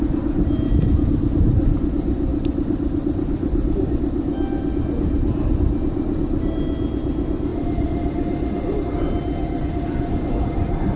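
A train running on a nearby track out of sight: a steady rumble with a fast fine pulsing, and faint steady high tones coming in about halfway through.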